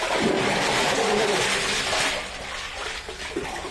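Muddy water splashing and sloshing as a wet fishing net is hauled and gathered in shallow water, loudest in the first two seconds. A short low wavering call sounds over it from about half a second to one and a half seconds in.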